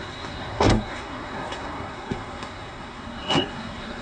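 A car door shut with a single solid thump, followed by a few faint clicks. Near the end comes a second thump with a short high beep, typical of the door locks engaging by keyless entry.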